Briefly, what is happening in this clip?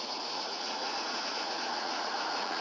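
Steady distant engine noise, slowly growing louder.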